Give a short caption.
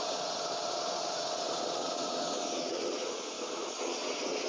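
Pressure washer running, its water jet spraying the coil fins of an air conditioner's outdoor condenser unit to rinse the dirt off, with a steady hum from the washer under the hiss of the spray.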